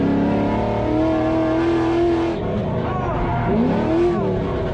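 LS1 V8 engine of a drift-built Nissan 240SX S13 revving hard, heard from inside the caged cabin, its pitch holding and then rising and falling several times with the throttle, over a haze of tire noise.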